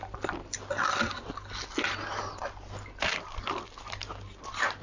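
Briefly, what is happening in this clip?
Frozen matcha ice being bitten and crunched in the mouth: a dense, irregular run of sharp crunches and crackles, with two eaters' crunching layered together.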